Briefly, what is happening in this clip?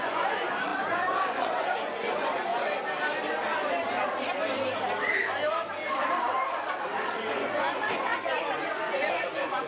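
Steady babble of many people talking at once in a large room, overlapping conversations with no single voice standing out.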